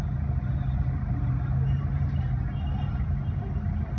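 Steady low rumble of idling vehicle engines in traffic stopped at a red light, heard from inside a vehicle's cabin.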